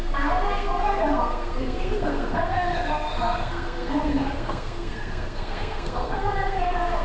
yokohama, colette mare, sale
Inside the shopping mall called colette mare. The sounds of different japanese female voices offering products and people who are shopping.
international city scapes - topographic field recordings and social ambiences
Japan, 29 June 2011, ~22:00